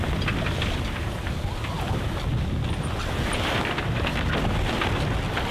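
Strong wind buffeting the microphone, with scattered crackles of loose sailcloth as a catamaran's mainsail is lowered.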